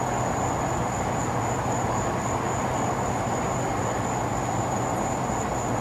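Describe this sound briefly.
Insects trilling in one continuous, even high tone, over a steady low hum and a faint background hiss.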